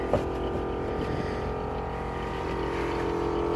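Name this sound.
car engine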